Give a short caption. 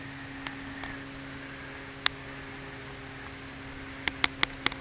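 Sharp clicks from handling the camera.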